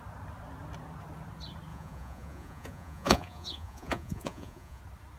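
A car's front door latch clicks open sharply about three seconds in, followed by a few smaller clicks as the door swings open, over a low steady outdoor rumble.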